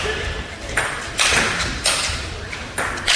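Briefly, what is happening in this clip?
Table tennis rally: the celluloid ball clicking off the bats and the table in irregular sharp strokes.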